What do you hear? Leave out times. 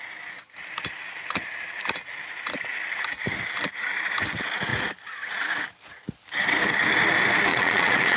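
ECX Barrage Gen2 RC crawler's electric motor and gears whining as the truck drives.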